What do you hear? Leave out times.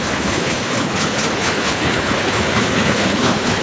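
Freight cars of a long train rolling past at close range: a steady rumble and rattle of steel wheels on the rails, with rhythmic clickety-clack as the wheels cross rail joints.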